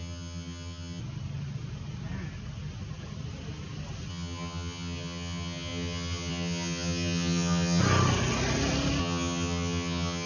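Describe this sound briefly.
Steady low hum of a motor vehicle engine.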